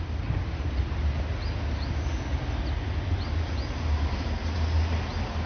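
Steady low rumble of road traffic passing nearby, with faint short high chirps heard now and then on top.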